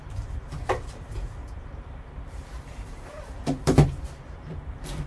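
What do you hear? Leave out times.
Cardboard box being unsealed and opened by hand: a serrated folding knife slitting the seal stickers, and the lid knocking and sliding off. It is heard as scattered sharp taps and knocks with a brief brushing sound, over a low steady hum.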